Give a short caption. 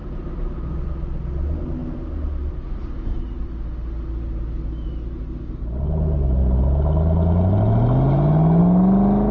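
Stock 2011 Shelby GT500's supercharged 5.4-litre V8 cold-starting, catching at once and settling into a steady fast idle.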